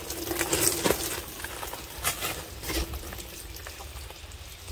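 Liquid pouring from a plastic watering can and splashing and pattering onto sheets of cardboard, with a few light knocks.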